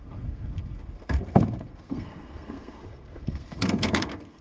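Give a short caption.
Scattered knocks and clatter on board a small fishing boat.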